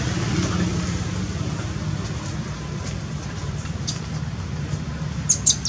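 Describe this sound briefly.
Steady low outdoor rumble.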